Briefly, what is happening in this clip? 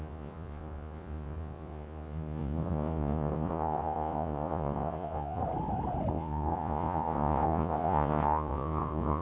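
Vehicle driving on a dirt road.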